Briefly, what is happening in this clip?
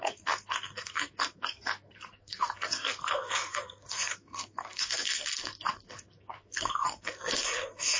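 Close-miked chewing and biting of a hand-eaten meal of fried fish and rice with shrimp paste chilli sauce: wet, clicky mouth sounds in dense bursts broken by short pauses.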